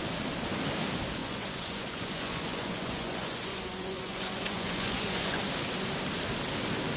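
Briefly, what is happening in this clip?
A flying insect buzzing near the microphone.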